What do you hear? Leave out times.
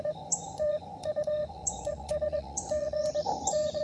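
Morse code (CW) from an Elecraft KX2 transceiver on the 30-metre band: a steady tone of about 600 Hz keyed rapidly into dots and dashes.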